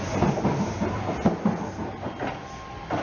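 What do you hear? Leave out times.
Docklands Light Railway B2007-stock train pulling out and running past, its wheels clattering and knocking over the rail joints.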